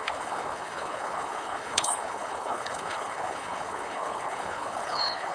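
Steady outdoor background hiss with a few brief, high bird chirps: one just after a sharp click about one and a half seconds in, and a short downward chirp near the end.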